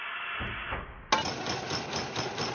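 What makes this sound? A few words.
piston impact tester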